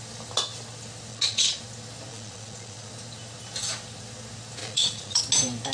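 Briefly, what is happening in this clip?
Garlic, ginger and chillies sizzling gently in oil in a frying pan, over a steady low hum.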